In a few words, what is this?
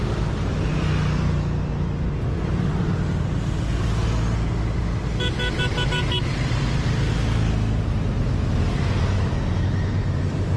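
motorcycle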